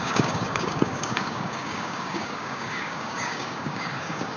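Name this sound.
horse hooves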